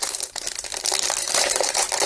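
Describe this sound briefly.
Plastic wrapping crinkling and rustling as it is opened and pulled off a light pad.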